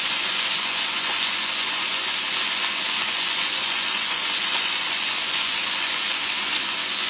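Chicken wings frying in a pan, a steady sizzle.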